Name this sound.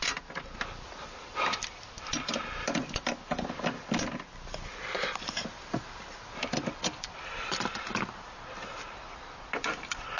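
ratchet wrench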